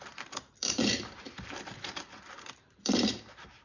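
Loose coins jingling and clinking in a wallet's zippered change pocket as they are dug out by hand, in two louder spells about a second in and three seconds in.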